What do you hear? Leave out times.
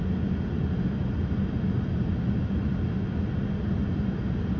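Boeing 787-8 cabin noise: a steady low rush of airflow and engines, unchanging throughout.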